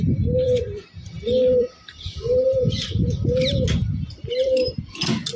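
Domestic pigeons cooing in a loft: a steady run of short, repeated coos, roughly one a second. A sharp click about five seconds in as the cage door latch is worked.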